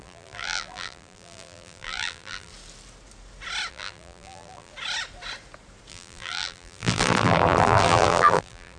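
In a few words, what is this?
shotgun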